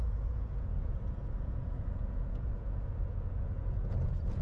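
Steady low rumble of a semi truck's diesel engine and tyres while cruising on a highway, heard from inside the cab, with faint steady tones above the drone.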